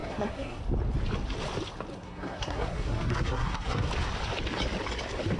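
Wind buffeting the microphone, with water splashing and sloshing beside a boat's hull as a hooked yellowtail kingfish thrashes at the surface, and short knocks and splashes scattered through it.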